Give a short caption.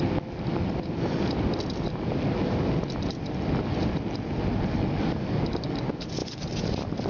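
Wind buffeting the microphone of a bicycle-mounted camera while riding on fresh asphalt, with tyre noise and a steady scatter of small rattling clicks.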